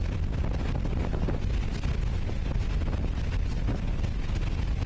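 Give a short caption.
A 2000 Toyota Solara's engine and road noise, heard from inside the cabin while it is driven hard around a racetrack. The sound is a steady, heavy low rumble, recorded so loud that it is distorted, with no clear engine pitch.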